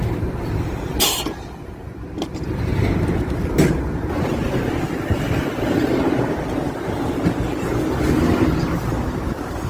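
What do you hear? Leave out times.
Steady noise at an LPG filling station, with several sharp metallic clicks and knocks as the propane filler nozzle is handled and fitted to the car's gas inlet.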